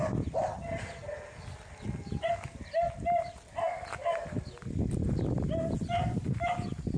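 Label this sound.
dog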